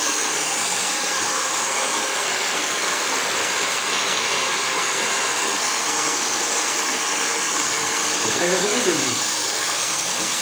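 Hair dryer running steadily, an even whooshing rush of air with a high hiss on top. A voice is heard briefly near the end.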